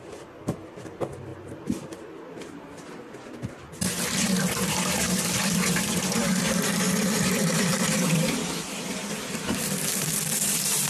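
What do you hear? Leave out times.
A few soft handling clicks.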